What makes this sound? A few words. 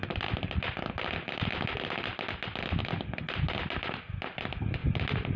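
firework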